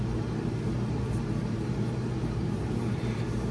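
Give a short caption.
Steady low electrical hum with a faint hiss in the background.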